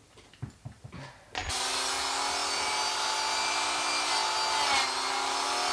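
A small power carving tool starts about one and a half seconds in and runs steadily against wood, a hum under a hiss, then cuts off abruptly near the end.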